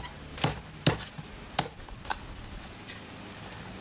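A knife chopping on a cutting board: about five sharp, irregularly spaced strokes in the first two and a half seconds, then only quieter background.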